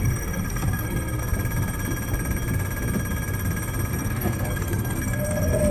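Tokyu-style ATS warning bell ringing continuously in the cab of a Tokyu 7700 series train, over the train's low running rumble. A steady higher tone joins near the end.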